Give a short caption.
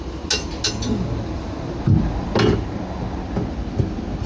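Sharp metallic clinks and clanks at irregular intervals, about eight or nine in all, from steel reinforcing bar being handled and tied with a wire-twisting hook.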